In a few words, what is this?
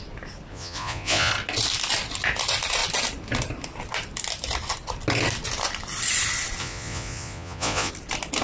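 plastic bag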